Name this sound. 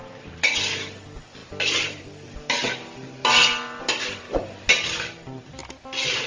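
wok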